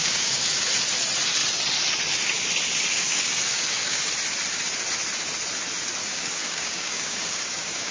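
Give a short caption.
Crushed stone rattling and sliding across a vibrating screen deck, a steady dense hiss of many small stones.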